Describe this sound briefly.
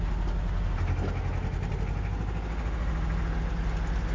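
Old tractor's engine running as it drives along, heard from the driver's seat inside the cab.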